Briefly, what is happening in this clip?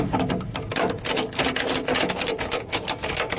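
Ratchet on a wheel tie-down strap being worked to pull the strap tight around the tyre.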